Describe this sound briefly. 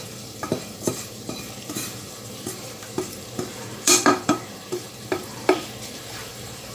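Spatula scraping and tapping against a nonstick frying pan as sautéed leeks are scraped out of it onto a salad.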